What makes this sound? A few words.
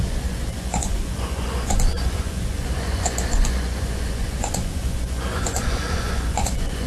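computer mouse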